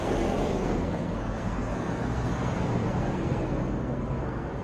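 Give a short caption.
Road traffic: cars driving past close by.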